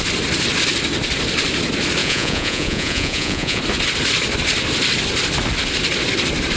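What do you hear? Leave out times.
PKP Ol49 class steam locomotive running at speed, heard from the cab: a loud, steady din of the engine working and wheels clattering on the rails, with a fast, even run of beats.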